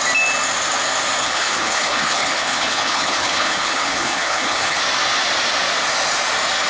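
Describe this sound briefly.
Hot-air gun blowing steadily to shrink heat-shrink tubing over a small fan's wires.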